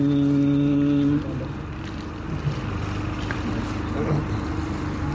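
Male voice chanting a Sufi devotional poem holds one long steady note, which ends about a second in. A quieter stretch follows with only a faint held tone and hall noise.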